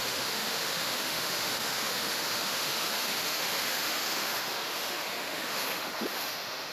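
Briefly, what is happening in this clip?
Ocean surf breaking and washing through the shallows in a steady, unbroken rush.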